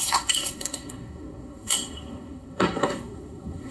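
Metal fork beating an egg in a mug for an egg wash: rapid clinking against the mug that stops about a second in. Then two single sharp knocks about a second apart as the fork and mug are put down.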